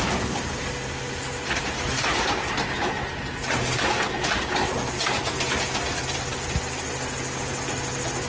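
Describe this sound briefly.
Diesel Peterbilt 520 garbage truck with an Amrep automated side loader: the engine runs steadily under the hydraulic arm as it lifts a wheeled trash cart, tips it into the hopper and lowers it back to the curb. Several sharp bangs of the cart knocking against the hopper sound through the running.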